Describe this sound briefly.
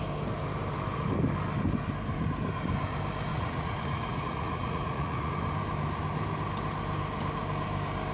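Fire truck engine idling, a steady low hum.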